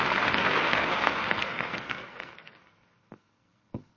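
Cricket crowd applauding: dense clapping that dies away over about a second and is gone before the last second. Two short faint clicks follow near the end.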